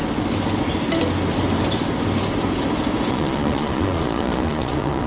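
Steady road and engine noise inside a moving car's cabin: an even, low rumble.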